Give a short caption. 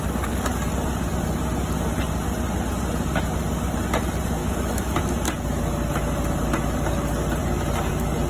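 Engine-driven hydraulic log splitter running steadily as a large round is split.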